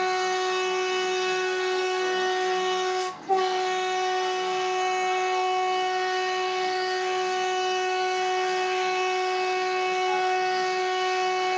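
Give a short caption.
A train horn sounding one loud, steady, single-pitched note. It gives a short toot.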